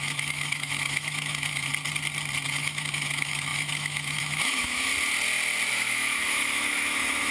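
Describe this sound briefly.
Supercharged drag boat engine running at low speed, heard onboard over water and wind hiss.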